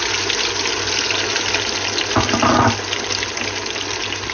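Thick-cut chips sizzling in hot oil on their first fry: a steady crackling hiss, with a brief louder burst about two and a half seconds in.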